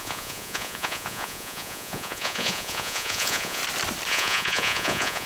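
Six-week-old Gordon Setter puppies fidgeting and mouthing: a quiet scatter of small clicks, rustles and mouth noises, busiest about three and a half to four and a half seconds in.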